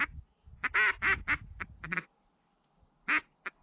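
Loud mallard hen quacks: a string of drawn-out quacks in the first two seconds, a short lull, then a few short quacks near the end. A low rumble sits under the first half.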